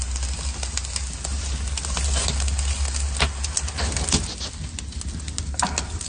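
Open wood fire crackling, with irregular sharp pops and snaps, the loudest about three and a half and four and a half seconds in, over a steady low rumble.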